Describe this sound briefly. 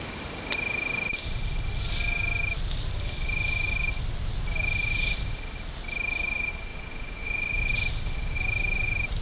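A calling insect at night.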